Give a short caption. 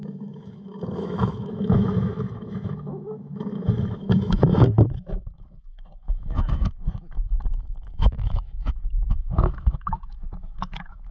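Water splashing and sloshing close to the microphone.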